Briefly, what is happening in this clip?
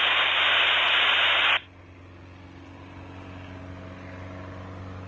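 A Piper PA-28R-201 Arrow III's four-cylinder Lycoming engine runs steadily and grows louder as the plane begins its takeoff roll.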